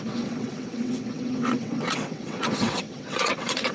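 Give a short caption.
Small hard objects being handled, clinking and rattling in two short bursts.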